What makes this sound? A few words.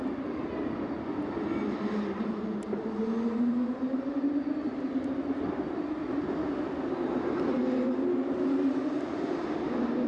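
race car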